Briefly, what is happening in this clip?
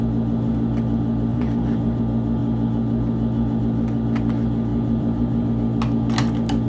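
Steady low electric motor hum.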